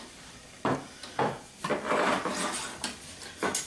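A cast iron skillet and a ceramic bowl being shifted and set down on a wooden table: a series of knocks and short scrapes, the loudest about two seconds in.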